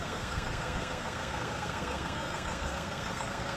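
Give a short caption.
Steady outdoor background noise with an engine running.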